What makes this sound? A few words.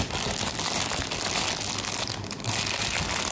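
plastic bag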